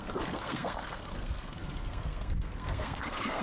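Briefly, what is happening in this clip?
Outdoor noise of flowing stream water and wind on the microphone.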